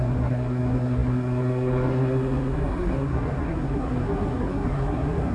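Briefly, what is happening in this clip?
Suzuki GSR750's inline-four engine through a Fuel Diablo slip-on exhaust with the dB-killer fitted, cruising at steady revs on the move.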